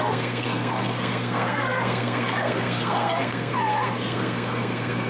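Boston Terrier puppy howling: a string of about six short, high-pitched cries that bend up and down in pitch.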